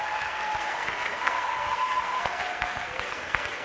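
Audience applauding steadily in a large hall, with a few long drawn-out cheers over the clapping.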